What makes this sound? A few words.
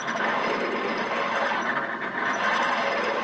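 drill press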